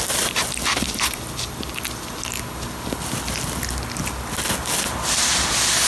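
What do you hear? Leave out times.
A small dog nibbling and chewing.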